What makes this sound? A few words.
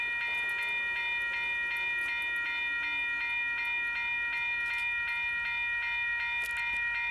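train horn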